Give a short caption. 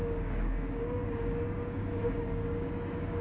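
Valtra 154e tractor's diesel engine running steadily, heard from inside the cab, with a steady whine held over the engine's low rumble.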